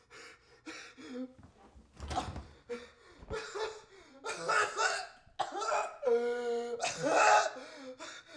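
A man coughing, choking and gasping in short bursts, with a heavy thud about one and a half seconds in as he collapses to the floor. About five and a half seconds in comes a drawn-out groan.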